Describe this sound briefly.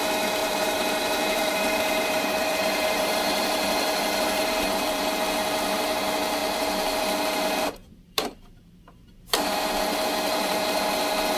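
Canon G3010 printer running its ink-charge cycle, the pump drawing ink through the empty supply tubes: a steady motor hum with several held whining tones.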